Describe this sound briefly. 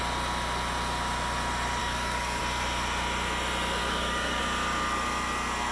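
Westinghouse 20 kW portable generator's V-twin engine running steadily at constant speed.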